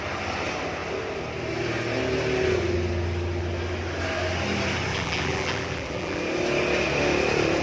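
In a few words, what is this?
vehicle engine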